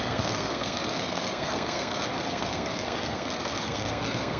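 Steady wash of sea surf against a rocky shore, an even hiss with no distinct strokes.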